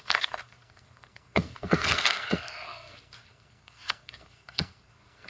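A Pokémon trading-card booster pack and its cards being handled: the foil wrapper gives a brief crinkly rustle about one and a half seconds in, and the cards make a few light clicks and snaps.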